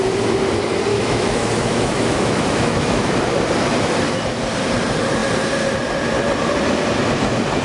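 Tobu Railway electric commuter train accelerating away from a station platform: its traction motor whine rises slowly and steadily in pitch over the rolling noise of the wheels on the rails.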